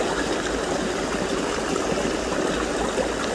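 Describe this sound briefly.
Steady rushing and trickling of a small stream running nearby, unbroken throughout.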